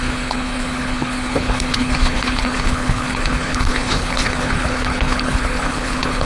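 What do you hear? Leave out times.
Scythe Ultra Kaze 3000 RPM 120 x 38 mm sleeve-bearing case fan running wide open at 12 volts: a strong rush of air over a steady hum.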